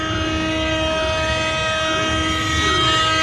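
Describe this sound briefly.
CNC metal milling machine's spindle and end mill cutting aluminium: a steady whine of several held tones, with a pitch that rises and falls over and over.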